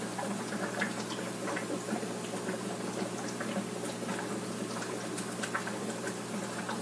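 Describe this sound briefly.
Aquarium sponge filter's airlift tube bubbling: a stream of small air bubbles popping and splashing at the water surface, heard as faint irregular ticks over a low steady hum.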